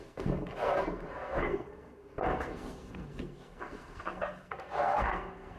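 Hands-on plumbing work: several rubbing, scraping sounds of parts and tools being handled, with a sharp knock a little under two and a half seconds in.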